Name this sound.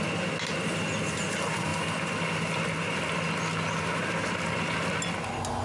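motor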